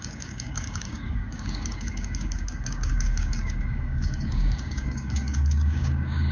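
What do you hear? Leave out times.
Copic marker's felt tip scratching over paper in rapid small strokes as it fills in a patch of ink, faint and continuous.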